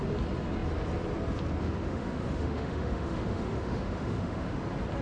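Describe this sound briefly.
Steady low rumble of urban ambience, with a few faint clicks.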